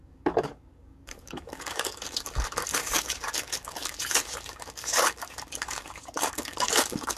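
Foil wrapper of a 2020 Bowman Draft Super Jumbo card pack being torn open and crinkled by hand: one short rustle about half a second in, then steady crackling and crinkling from about a second and a half on.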